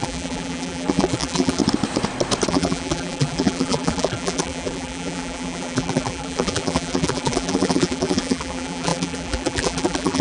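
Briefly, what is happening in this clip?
Computer keyboard typing: quick runs of keystroke clicks in bursts, with short pauses between words and lines. A faint steady hum sits under it.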